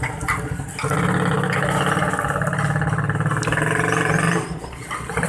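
Dromedary camel calling: a long, rapidly pulsing rumbling call lasting about three and a half seconds, starting about half a second in. A shorter call follows near the end.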